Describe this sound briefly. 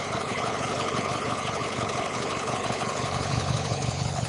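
Briggs & Stratton 12.5 hp Twin II cast-iron-bore twin-cylinder engine of a Ford YT 12.5 garden tractor, running steadily with an even, regular beat.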